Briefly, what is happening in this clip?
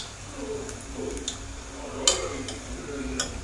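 Pakodas deep-frying in hot oil in an aluminium kadai, with irregular sharp clicks of a metal skewer against the pan as the pieces are turned.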